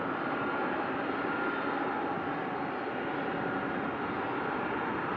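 Boeing 747-400 jet engines running at idle: a steady rumble with a held high whine that does not change in pitch.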